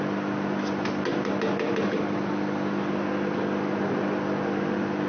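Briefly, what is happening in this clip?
Steady electrical hum of an aquarium's internal filter and bubbling aeration running.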